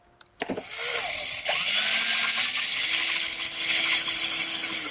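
Cordless drill boring into a plastic kayak deck. The motor whine rises as it spins up about a second in, then runs steadily and stops just before the end.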